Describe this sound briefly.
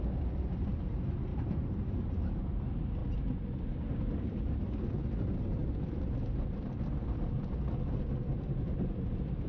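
Tunnel car wash heard from inside the car: big spinning wash brushes scrubbing and slapping over the windshield and body, with water spraying, a steady heavy rumble.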